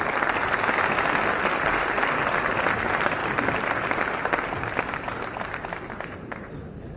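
Audience applauding. It starts straight away, holds steady, then dies down over the last few seconds.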